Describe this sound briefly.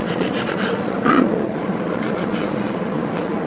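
Kitchen knife cutting octopus on a plastic cutting board: about five sharp, widely spaced knocks of the blade and pieces on the board, over a steady low hum.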